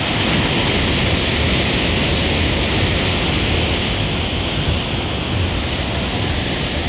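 Sea surf breaking on the rocks below a seawall: a steady rushing wash of waves with a low rumble underneath.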